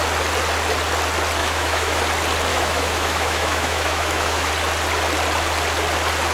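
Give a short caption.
Steady, even rushing of running water, with a low steady hum beneath it.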